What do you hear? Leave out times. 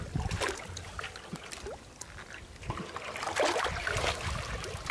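Irregular splashing and sloshing of shallow muddy water, with scattered knocks and low rumbles.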